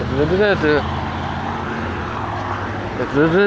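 Roadside traffic noise, with a vehicle's low engine hum that fades out about halfway. Two brief untranscribed bits of voice come about half a second in and near the end.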